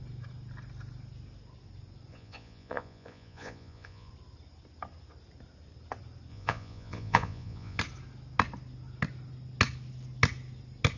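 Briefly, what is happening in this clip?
A series of sharp knocks, like a tool chopping or striking.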